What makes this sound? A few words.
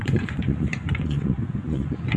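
mussel shells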